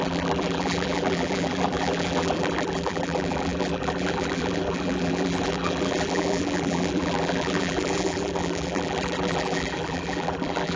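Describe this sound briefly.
A freight train's covered hopper cars rolling past close by: a steady, loud rumble of steel wheels on rail, with clickety-clack as the wheels cross rail joints.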